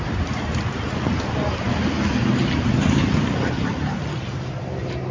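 Small sea waves washing against shoreline rocks, with wind noise on the microphone.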